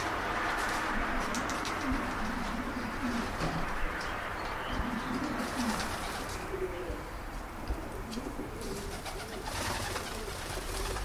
Halit Al Dir St, Nazareth, Israel - Pigeon fight
Flock of pigeons ruffling their wings trying not to slip off of wet plywood
מחוז הצפון, ישראל